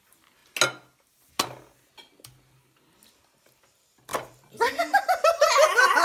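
Dishes and cutlery clinking on a breakfast table: three separate sharp clinks. About four and a half seconds in, children's high voices start up and become the loudest sound.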